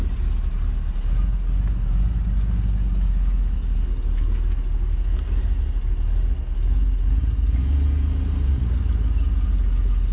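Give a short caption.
Carbureted engine of a Class C motorhome running at low speed as it is backed and manoeuvred into place, a steady low rumble. The engine has a vacuum leak from a broken choke pull-off that makes it idle poorly.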